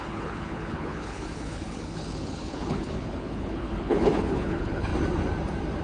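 Alstom NS-74 rubber-tyred metro train rolling to a stop at the platform with a steady rumble, then a sudden louder clatter about three and a half seconds in as its doors open.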